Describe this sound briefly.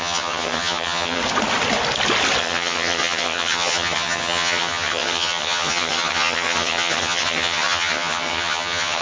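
Hooked pink salmon thrashing at the surface of a shallow creek as it is grabbed by hand, many irregular splashes over the steady rush of flowing creek water.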